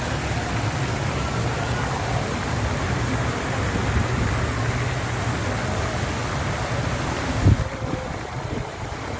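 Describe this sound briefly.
Steady rush of water from fountain jets and a small waterfall splashing into a pond, with faint voices in the background.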